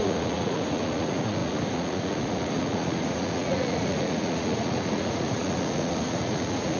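Steady rushing of a small river's flowing water, an even hiss with no break.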